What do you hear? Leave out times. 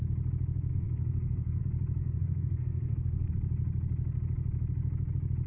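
Yamaha MT-07's 689 cc parallel-twin engine running steadily under way.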